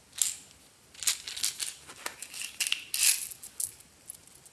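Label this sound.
beads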